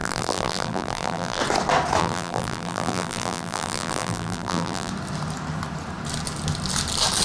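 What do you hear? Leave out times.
Foil wrappers of hockey trading-card packs crinkling and tearing in irregular bursts as the packs are handled and ripped open.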